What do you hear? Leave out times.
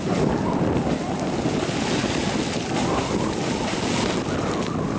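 Geyser erupting, water splashing and rushing as its jet rises from the pool, with wind rumbling on the microphone.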